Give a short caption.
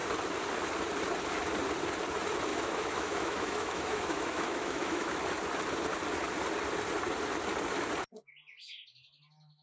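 Steady rush of a small waterfall pouring onto rocks into a pool.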